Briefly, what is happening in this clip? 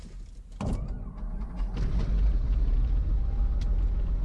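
Beechcraft Bonanza's six-cylinder piston engine starting.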